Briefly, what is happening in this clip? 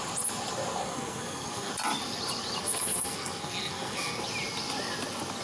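Insects chirping steadily at a summer reservoir, high-pitched.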